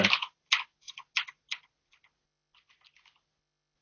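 Typing on a computer keyboard: about half a dozen keystrokes at an uneven pace, entering words into form fields, then a few fainter keystrokes about three seconds in.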